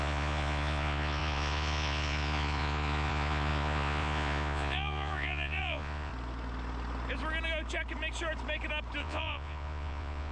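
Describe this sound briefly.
Irrigation pump engine running steadily at an even speed just after starting, a deep constant hum.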